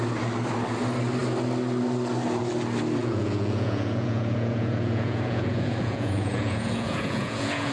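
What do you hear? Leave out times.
Racing trucks' diesel engines running hard as a pack of trucks races past, a continuous loud engine drone with a deep note that shifts in pitch several times.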